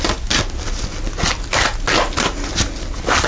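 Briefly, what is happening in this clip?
A deck of oracle cards being shuffled by hand.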